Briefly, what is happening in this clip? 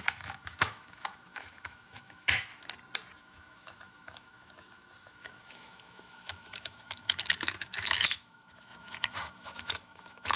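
Hard plastic parts of a Matchbox garage playset clicking, snapping and scraping as pieces are fitted together and handled, in scattered short clicks and rattles.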